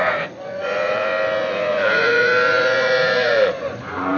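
Calves bawling with long drawn-out moos: one call ends just after the start, a second lasts about three seconds, and a third begins near the end. Each call holds a steady pitch and dips at its close.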